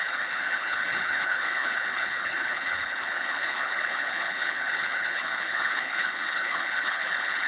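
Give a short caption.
Airbus A320-214's CFM56-5B jet engines on landing approach, a steady roar.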